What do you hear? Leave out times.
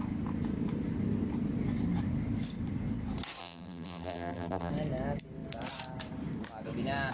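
A motorcycle engine running steadily.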